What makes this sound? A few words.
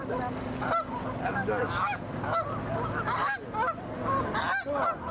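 goose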